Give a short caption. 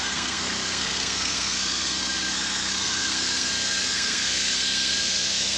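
A motor or engine running steadily: a constant drone with a faint, steady high whine above it.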